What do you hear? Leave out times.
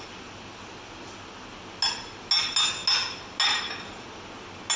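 Metal spoon clinking against bowls as cheese is spooned into a glass salad bowl.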